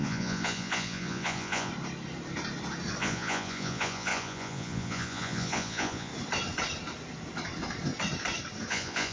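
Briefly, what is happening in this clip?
Ex-JR 205 series electric commuter train passing close by, its wheels clacking over the rail joints in a long run of sharp clicks.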